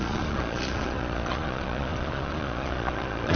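Toyota Hilux diesel engine idling steadily, with one short knock about three seconds in.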